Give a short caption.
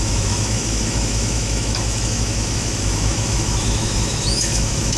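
JCB backhoe loader's diesel engine running steadily under load as the backhoe digs soil.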